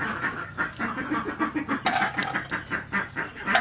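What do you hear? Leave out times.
Close-up eating sounds.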